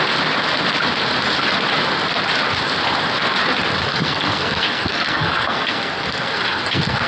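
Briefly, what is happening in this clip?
Marble-sized hail and heavy rain pelting a stone patio, lawn and trees: a steady dense patter laced with many sharp ticks of hailstones striking.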